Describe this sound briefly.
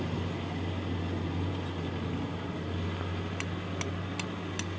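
Case backhoe loader's diesel engine running steadily.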